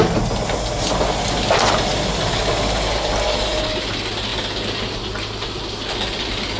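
Steady low background hum with faint hiss, broken by two sharp clicks: a light one just after the start and a louder one about two seconds in.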